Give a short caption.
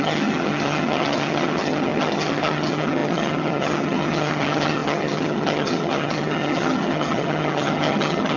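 Steam-hauled train of passenger coaches behind BR Standard Class 9F No. 92214 rolling past close by: a steady rumble with the wheels clicking over the rail joints.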